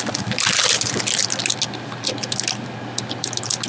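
Clear plastic bag crinkling as the jersey sealed inside it is handled, in short, irregular rustles with a louder one just under a second in.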